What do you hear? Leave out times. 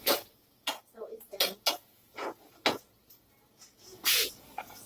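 A utensil stirring and scraping in a pot and frying pan on the stove: rapid, irregular clinks and scrapes against the cookware, with a few brief pauses.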